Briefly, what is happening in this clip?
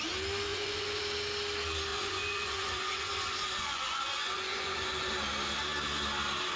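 Cordless power saw cutting into a plywood boat floor.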